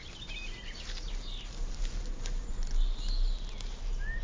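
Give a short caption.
An insect buzzing close by, a faint wavering hum, with short bird chirps now and then over a low steady rumble.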